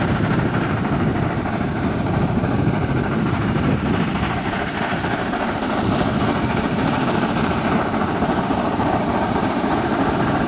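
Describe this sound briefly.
Steady noise of steam locomotive 555.3008 working its train as it approaches, mixed with wind on the microphone. In the last moment its steam whistle begins to blow.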